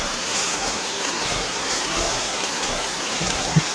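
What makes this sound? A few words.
footsteps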